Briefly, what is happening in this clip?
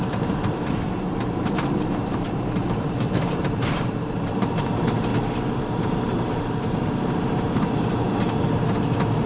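Motorhome cab noise while driving: a steady engine and tyre drone, with a few short knocks and rattles from bumps in the road.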